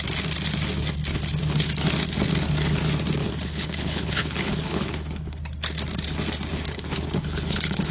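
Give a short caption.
A utility knife blade cuts and scrapes through a dry bar of soap, making crisp scratchy crunching as small cubes crumble off. The crunching comes in stretches broken by short pauses.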